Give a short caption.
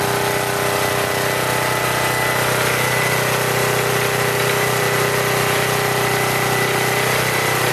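Briggs & Stratton model NP single-cylinder engine running steadily at constant speed, driving a Farm Master 600 W generator. A thin, steady high whine sits over the engine note.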